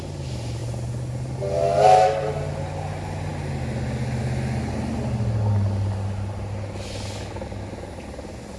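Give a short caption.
Steam locomotive.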